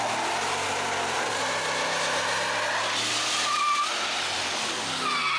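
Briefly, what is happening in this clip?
Pickup truck doing a burnout.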